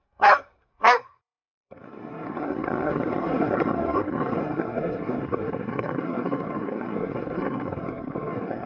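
Three short dog barks about half a second apart, then a brief silence. From about one and a half seconds in, a dirt bike's engine and wind rush run steadily, picked up by a camera mounted on the moving bike.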